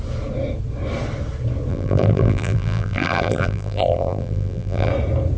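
A few soft knocks and rustles from a smartphone being picked up and handled, against quiet room tone. The sharpest knock comes about two and a half seconds in.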